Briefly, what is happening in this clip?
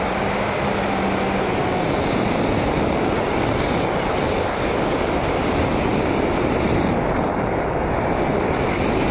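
Sound recorded aboard a Multiplex EasyStar radio-controlled plane in flight: steady, loud wind rush over the onboard camera, with the electric motor and pusher propeller whining underneath.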